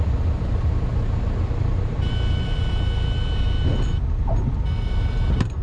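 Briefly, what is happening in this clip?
Beech Sundowner's four-cylinder Lycoming engine turning the propeller at low power, with heavy wind and rolling noise, as the plane rolls along a paved runway.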